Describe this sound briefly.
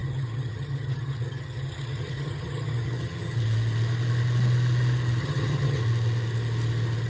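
Unlimited-class race jet boat's engine running with a steady low drone, picked up by a camera mounted on the boat's deck.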